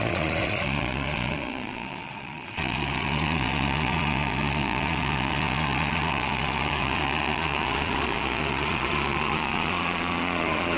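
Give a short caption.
TAFE tractor's diesel engine running steadily under load as it pulls a rotary tiller through a flooded paddy field.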